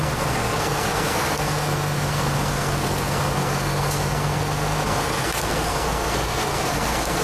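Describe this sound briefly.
Diesel engine and road noise inside the lower deck of an Alexander Dennis Enviro 500 double-decker bus at highway speed, a steady drone.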